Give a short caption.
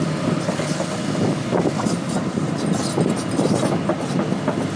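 Tracked excavator's diesel engine running steadily with a constant hum, as it lifts a precast concrete manhole section on chains.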